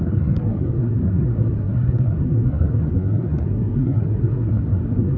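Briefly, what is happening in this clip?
Steady cabin noise inside a Boeing 737-900ER on approach, heard from a window seat over the wing: a deep, even drone of the CFM56 engines and the airflow.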